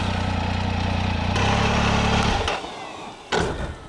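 Triumph Tiger 800XCx's three-cylinder engine idling steadily while the bike stands still. A little more than halfway through the engine cuts out abruptly, and a single sharp click follows about a second later.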